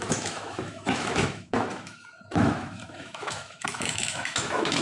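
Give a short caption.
A cardboard shipping box being opened: a box cutter slitting the packing tape and the tape pulled away in irregular scraping strokes.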